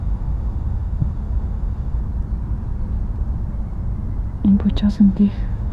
spoken words, coldness and grayness